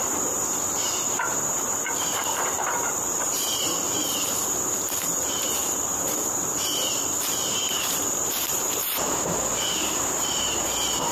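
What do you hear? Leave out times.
Steady high-pitched chorus of insects trilling. A few sharp knocks of a hand tool striking scrap wood are scattered through it.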